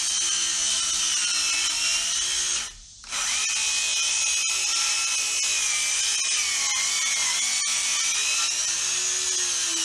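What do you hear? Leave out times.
Cordless power saw ripping a 2x6 board lengthwise.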